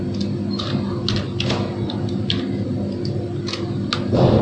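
Computer keyboard typed slowly, one key at a time, giving several faint separate clicks at uneven intervals over a low steady hum.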